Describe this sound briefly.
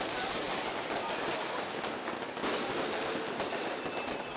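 New Year's Eve fireworks and firecrackers going off all over a city at once: a dense, unbroken crackling with countless overlapping bangs.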